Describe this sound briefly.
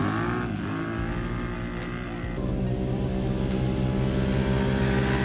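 ATV engines revving up hard from a drag-race launch.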